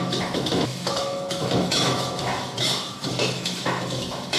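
Long metal spatula scraping and stirring whole coriander, cumin and pepper seeds roasting in oil in a stainless-steel kadai. The seeds rattle across the pan, with a few sharp clanks of metal on metal.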